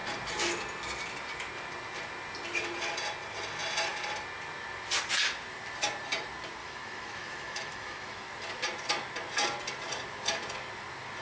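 Scattered clicks, knocks and scrapes of hands working a steel bandsaw blade onto the wheels of a vintage Craftsman bandsaw, the loudest a sharp clack about five seconds in. The blade won't go on because the saw's tension assembly is frozen.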